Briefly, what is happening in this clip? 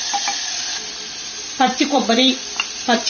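Chopped sword beans sizzling in oil in a clay pot, with a wooden spoon stirring and scraping through them.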